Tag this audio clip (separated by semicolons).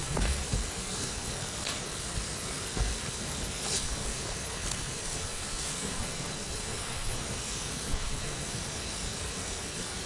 IN; RUNNING; WOODS